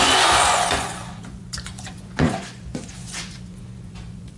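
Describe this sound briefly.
Electric fillet knife buzzing as it slices through a perch.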